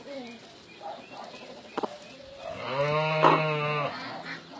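A farm animal bleating once, a long pitched call of about a second starting about three seconds in. A short sharp click comes about two seconds in.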